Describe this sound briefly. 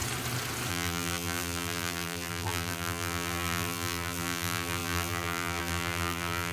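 Tomato slices sizzling in hot oil in a frying pan, with egg dumplings added and stirred in with a spatula.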